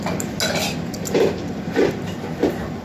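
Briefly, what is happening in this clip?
A handful of light clicks and taps as a small knife blade and small plastic parts are handled and knocked together.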